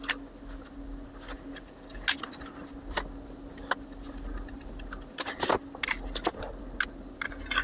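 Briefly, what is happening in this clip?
3D-printed plastic crossbow parts being handled and fitted together by hand.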